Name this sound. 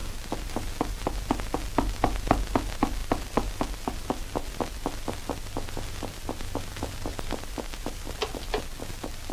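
foot tapping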